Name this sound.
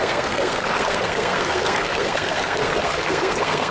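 river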